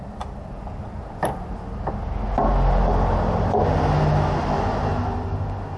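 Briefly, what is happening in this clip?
Hands working over an engine: a few light ticks.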